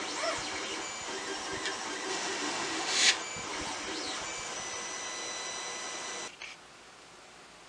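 A plastic stylus being handled in its 3D-printed holder, with faint rubbing and one sharp plastic click about three seconds in, over faint steady high tones. The sound drops away suddenly about two-thirds of the way through.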